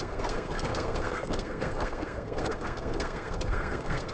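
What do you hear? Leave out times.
Alta Redshift MXR electric dirt bike being ridden over rough, rocky trail: a steady clatter of knocks and rattles from the tyres, chain and suspension, with no engine note.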